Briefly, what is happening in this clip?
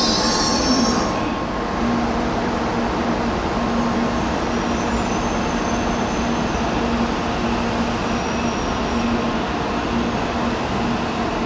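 Tokaido Shinkansen N700-series train running past at speed.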